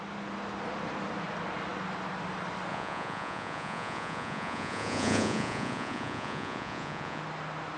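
Street traffic noise, steady, swelling as a vehicle passes about five seconds in.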